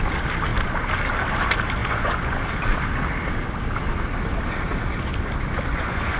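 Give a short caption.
Creek water splashing and sloshing around the legs of someone wading through it, in an uneven run of small splashes.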